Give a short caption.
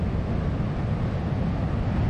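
Ocean surf breaking and washing up the beach in a steady wash of noise, with wind buffeting the microphone in a low rumble.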